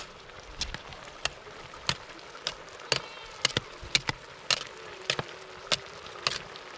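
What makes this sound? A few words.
knocking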